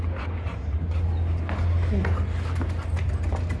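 A young pit bull panting close to the microphone, over a steady low rumble.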